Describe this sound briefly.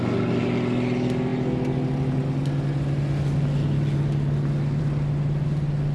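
Classic Ford Mustang convertible cruising at a steady speed: a steady engine drone with a haze of road noise.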